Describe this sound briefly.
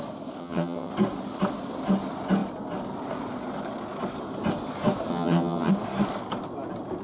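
Narrow-gauge steam tank locomotives moving slowly through a station, with steam hissing.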